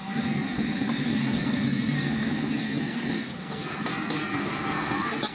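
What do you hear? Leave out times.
Commercial gas wok burner running with a steady low rush, with beans hissing and sizzling in the steaming wok. A metal ladle knocks and scrapes against the wok a few times.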